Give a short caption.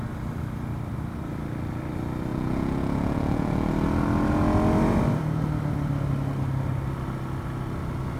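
KTM 690 SMC-R single-cylinder supermoto engine under way on a winding road, revs rising and falling as the rider accelerates and shifts.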